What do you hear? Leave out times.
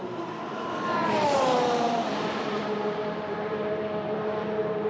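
Red Bull RB14 Formula 1 car's 1.6-litre turbocharged V6 engine revving, its pitch rising and falling.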